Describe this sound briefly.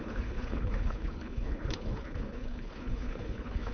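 Mountain bike riding fast down a dirt trail: knobby tyres crunching over gravel and dirt, the bike rattling and clicking over bumps, and wind buffeting the microphone.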